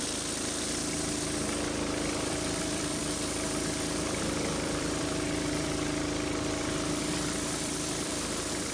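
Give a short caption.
Pressure washer engine running steadily under load, with the hiss of water jetting from a rotary surface cleaner being worked over a concrete sidewalk.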